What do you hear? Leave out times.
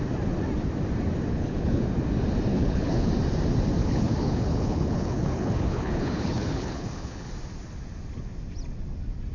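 Ocean surf breaking and washing up a sandy beach.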